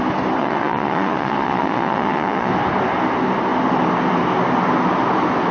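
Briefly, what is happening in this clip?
Twin turboprop engines of a Beech 300 Super King Air at takeoff power during the takeoff roll and liftoff: a steady rushing noise over a low, even hum of propeller tones, slowly growing louder.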